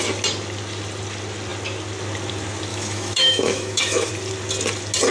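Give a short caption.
Small pieces of chicken frying in oil in a metal pot, sizzling as they brown, while a slotted metal spatula scrapes and turns them against the pot in quick strokes.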